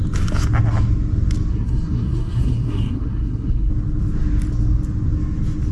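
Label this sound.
plastic tray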